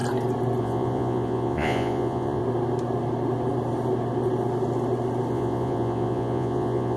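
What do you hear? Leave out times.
A steady low machine hum with several pitches in it, unchanging throughout, with a few faint short scrapes now and then from a safety razor drawn over the scalp.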